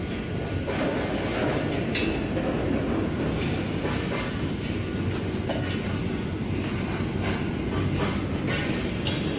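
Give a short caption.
Steady machinery din of a steel fabrication shop, with scattered sharp metal clicks and knocks.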